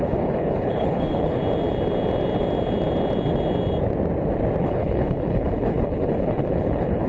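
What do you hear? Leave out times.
Motorcycle on the move: steady engine noise mixed with wind rushing over the rider's microphone.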